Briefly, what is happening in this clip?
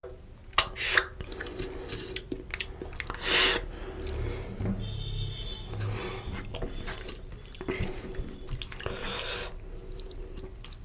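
Close-up wet eating sounds: fingers squishing rice into oily mutton curry on a steel plate, and chewing and lip-smacking of the mouthfuls. It is a dense, continuous run of small clicks and squelches.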